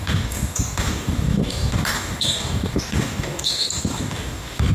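A basketball bouncing on a hardwood gym floor during play, with repeated thuds, short high squeaks of sneakers on the floor, and one loud bounce near the end.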